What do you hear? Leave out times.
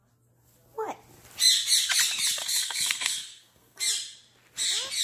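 Indian ringneck parakeets squawking and chattering in harsh, rapid bursts.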